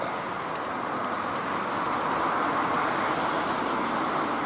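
Road traffic: a vehicle passing on a nearby road, its tyre and engine noise swelling to a peak about three seconds in and then fading.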